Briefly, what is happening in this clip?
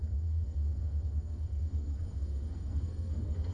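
Air-electric PCC streetcar running along the rails, heard from its cab as a steady low rumble.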